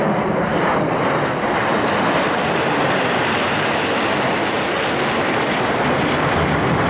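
Two Sukhoi Su-22M4 fighter-bombers flying past in close formation, their Lyulka AL-21F-3 turbojets making a loud, steady jet noise. The higher hiss in the noise fades somewhat through the middle of the pass.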